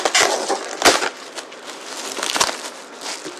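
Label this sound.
plastic wrap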